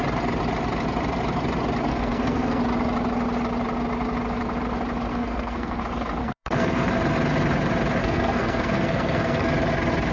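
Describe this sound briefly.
2018 Scania R-series truck's diesel engine idling steadily, heard close to the chassis.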